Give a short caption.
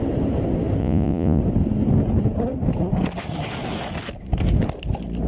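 Helmet-mounted camera on a rider at speed on a road.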